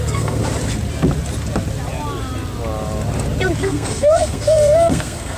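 Indistinct voices of several people talking over a steady low rumble, with a couple of sharp knocks. A louder, wavering high voice comes near the end.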